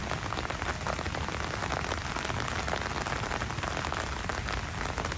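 Steady rain falling, a dense patter of many small drop impacts.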